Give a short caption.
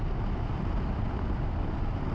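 A KTM 390 Adventure motorcycle being ridden at a steady speed, heard as an even rush of wind on the microphone over road and engine noise, with no breaks.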